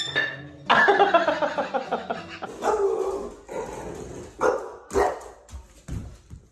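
A dog barking and yipping in a run of pitched calls, followed by a couple of sharp thumps.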